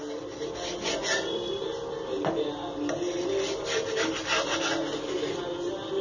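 Wooden spatula scraping and rubbing against a hot iron tawa under a paratha in scattered short strokes, loosening it for flipping, over a steady low hum.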